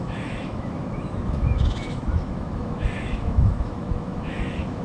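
Short harsh animal calls, three in all, each about a third of a second and spaced a second and a half apart, with low rumbles about two and three and a half seconds in.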